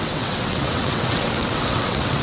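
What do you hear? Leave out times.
Steady noise of heavy multi-lane highway traffic, cars and trucks blended together.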